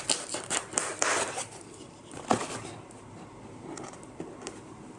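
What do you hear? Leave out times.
Tanto knife blade pushed down through a dense, PVC-like foam insert, cutting relief lines: irregular short cutting and tearing strokes, in several runs with pauses between.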